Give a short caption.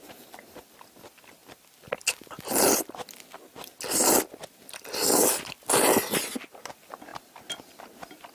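Spaghetti in tomato sauce being slurped up with chopsticks, close to a clip-on microphone.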